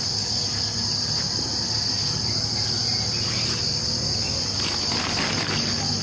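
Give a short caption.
A steady, high-pitched chorus of crickets and other night insects chirring without a break.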